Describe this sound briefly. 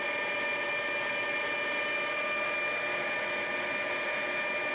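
1968 Clausing Colchester 8050 geared-head engine lathe running under power: a steady mechanical whir with several high, whining tones held at an even pitch.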